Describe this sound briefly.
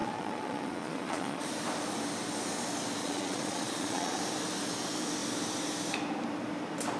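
Stäubli robot arm and pallet conveyor cell running: a steady machine hum with a constant low tone.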